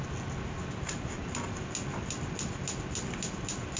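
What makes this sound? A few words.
clicks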